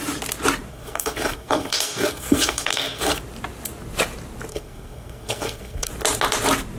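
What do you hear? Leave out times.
A thick slime being stretched, folded and squeezed by hand, giving irregular sticky crackles and pops in quick clusters.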